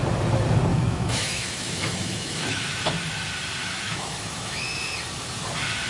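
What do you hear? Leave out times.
Mori Seiki NT6600 multi-axis CNC turning center running with a low hum.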